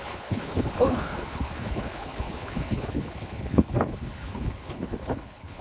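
Wind rumbling and buffeting on a handheld phone's microphone outdoors, with irregular low knocks and bumps from handling and walking.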